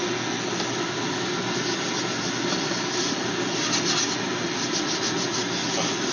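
A paper towel held in chopsticks wiping oil over an empty nonstick tamagoyaki pan: faint rubbing scratches in the middle, and a light tap of the chopsticks on the pan near the end, over a steady low hum.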